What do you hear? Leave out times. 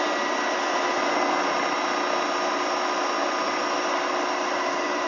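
Large electric scale model Bell-212 helicopter in low hovering flight: the steady whine of its electric drive over the whoosh of the rotor.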